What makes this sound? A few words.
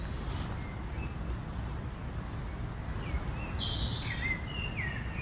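songbird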